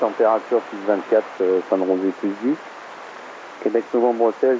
Avenue Camille Flammarion, Toulouse, France - radio wave
astronomical observatory
radio wave scanner, Blagnac airport track
Captation : Uniden UBC 180 XLT / Diamond RH795 / Zoom H4n
Occitanie, France métropolitaine, France, 27 May 2021